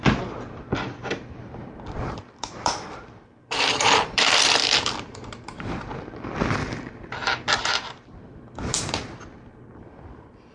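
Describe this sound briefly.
Plastic LEGO bricks clicking and clattering as hands pick through a pile of loose pieces and press plates together, in many irregular sharp clicks.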